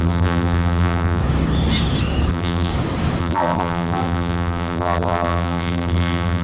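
Two short animal calls, the first and louder about three and a half seconds in, the second a second and a half later, with faint high bird chirps over a steady low background hum.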